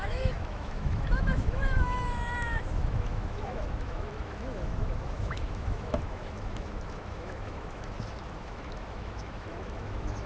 20211010 RiuBesòsGespaPontStaColoma Traffic Humans Voices Noisy Complex
Urban Ambience Recording at Besòs River by Santa Coloma bridge, grass field with teenagers playing, Barcelona, October 2021. Using a Zoom H-1 Recorder.
Complex, Humans, Noisy, Traffic, Voices